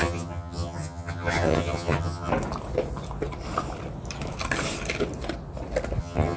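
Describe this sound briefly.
Dogs eating dry kibble from a hand: irregular crunches and clicks of chewing.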